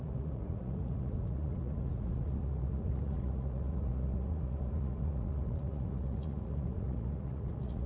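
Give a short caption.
Car cabin noise while driving: a steady low rumble of engine and road noise heard from inside the car.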